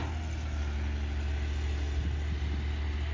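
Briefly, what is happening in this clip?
Caterpillar 320D hydraulic excavator's diesel engine running steadily while it digs and swings, its note shifting as the load on the hydraulics changes.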